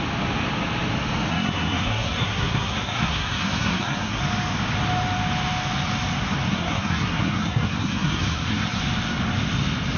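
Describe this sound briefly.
Boeing 787-8 airliner's Rolls-Royce Trent 1000 jet engines running as it moves along the runway.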